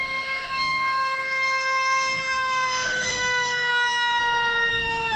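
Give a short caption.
Electric motor and propeller of a 6S-powered FPV flying wing at full throttle: a high-pitched whine that holds steady, sags slowly.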